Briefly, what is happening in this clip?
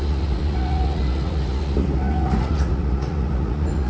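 Hankyu train standing with its low steady hum while its sliding passenger doors close.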